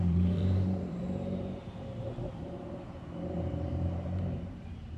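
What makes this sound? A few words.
car engine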